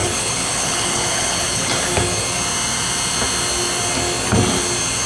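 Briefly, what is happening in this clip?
Stick blender running steadily in a pitcher of cold process soap batter, mixing the oils with lye water to bring the soap toward trace. A few faint knocks come through the steady motor hum.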